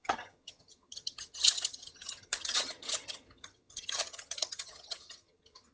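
Foil wrapper of a Panini Mosaic football trading-card pack being torn open by hand: quick irregular bursts of crinkling and ripping for about five seconds, dying away near the end.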